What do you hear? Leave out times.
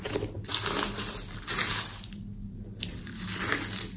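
Crunching and crackling of small plastic beads and sequins as hands press and knead them into slime.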